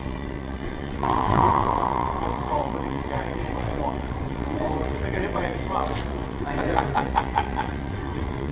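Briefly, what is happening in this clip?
Racquetball rally in an enclosed court.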